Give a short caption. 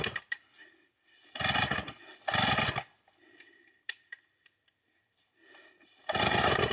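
Vintage Stihl 045 AV two-stroke chainsaw being pull-started.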